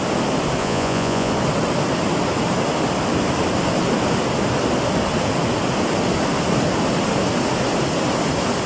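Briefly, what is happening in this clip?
Torrential rain pouring down in a steady, even rush with no let-up.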